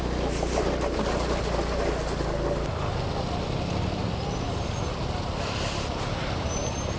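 An engine running steadily, a low rumble under a wash of noise; the deepest part of the rumble drops away about halfway through.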